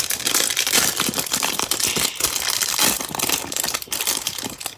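Thin clear plastic wrapper crinkling and tearing as hands open an individually wrapped mochi squishy toy: a rapid run of crackles, louder about a second in and again about three seconds in, thinning out near the end.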